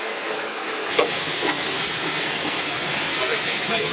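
Steady hiss of steam in a steam locomotive's cab, growing louder about a second in with a short knock as it does, just before the train moves off.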